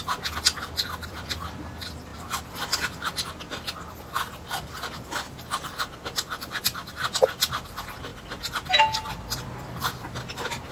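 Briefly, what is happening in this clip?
Close-miked chewing of carrot slices and broccoli florets: a dense, irregular run of short, crisp crunches and mouth clicks.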